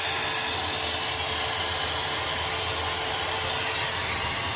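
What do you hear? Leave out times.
Numatic Henry XL vacuum cleaner running steadily, a continuous rush of air through the hose and wand as it sucks at stair carpet.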